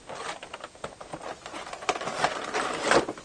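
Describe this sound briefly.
Clear plastic packaging of small figures crinkling and rustling as it is handled and packed back into its box.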